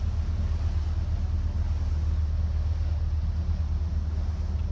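Engine of a party fishing boat running steadily under way: a constant low hum, with the rush of wind and water over it.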